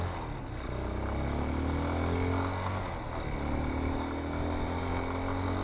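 BSR250 Raven's 229cc air-cooled OHV single-cylinder engine running under load on the road, rising in pitch as it accelerates, easing briefly about three seconds in, then holding a steady cruise. Wind rushes over the microphone throughout.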